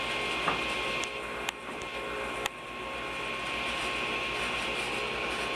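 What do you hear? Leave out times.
A shop machine running steadily, a hiss with a high whine, the kind of noise a table saw or dust extractor makes while idling between cuts.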